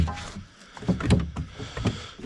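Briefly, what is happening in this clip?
Irregular knocks, thumps and rattles in an aluminum boat as a fishing line with a fish on it is hauled in by hand.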